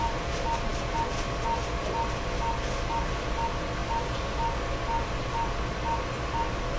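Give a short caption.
Operating-room patient monitor beeping with the pulse.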